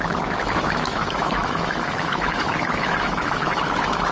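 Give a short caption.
Thick curry goat bubbling and spluttering in a pan on the stove, a dense crackling hiss.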